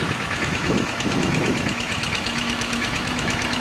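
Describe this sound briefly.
Diema DL 8 narrow-gauge diesel locomotive running with a train of tipper wagons.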